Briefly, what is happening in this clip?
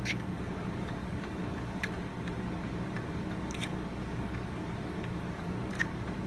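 Steady low hum and hiss of a quiet voice recording, with four faint sharp clicks at irregular spacing.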